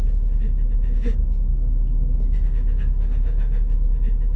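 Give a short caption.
A woman panting heavily in bouts of breath, frightened and injured, over a steady low drone.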